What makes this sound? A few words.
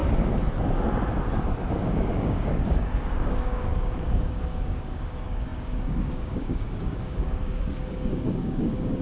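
wind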